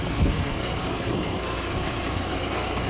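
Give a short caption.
Engine of the crane truck working the lifting boom, running steadily.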